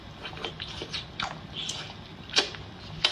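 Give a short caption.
Close-up wet eating sounds of a person chewing and slurping braised octopus tentacles in thick spicy sauce, with many short, irregular mouth smacks and clicks.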